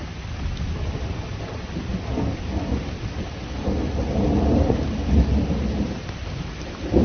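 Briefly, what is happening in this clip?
Thunder rumbling in long rolling waves over steady rain.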